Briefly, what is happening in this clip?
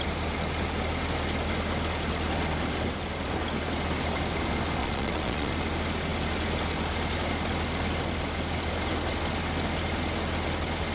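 1914 Ford Model T's four-cylinder engine. A faint hum with a couple of clicks comes first.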